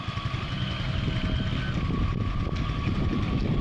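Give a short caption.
Radio-controlled boat's motor whining at steady pitches that shift from time to time with the throttle, over a steady low rumble of wind on the microphone.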